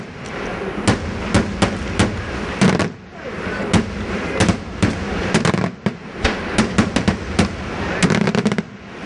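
Daytime fireworks: aerial shells bursting overhead in a rapid, irregular string of sharp bangs, several a second, some coming in quick clusters.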